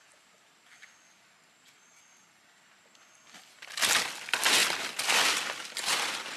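Close, loud rustling and crunching of dry leaves and forest-floor litter, in irregular bursts starting about three and a half seconds in after a quiet stretch.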